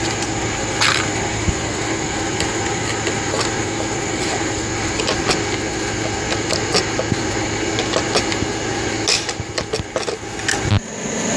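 Hand pop-rivet tool setting aluminium pop rivets: light clicks as the handles are worked, then two sharp snaps about a second and a half apart as the rivet mandrels break off.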